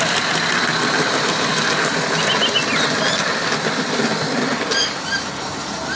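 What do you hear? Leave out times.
HO-scale model train running past on garden track: it comes in with a rapid run of wheel clicks.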